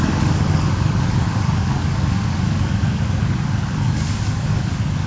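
A steady low engine hum.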